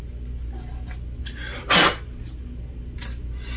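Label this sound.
breath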